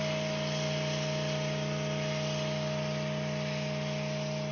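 Factory hooter of twin rooftop whistles sounding one long, loud, steady chord of a deep tone and a higher one.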